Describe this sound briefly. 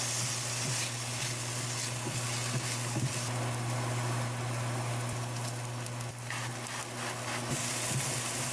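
Sliced vegetables and chili flakes sizzling in hot oil in a frying pan while a wooden spoon stirs them.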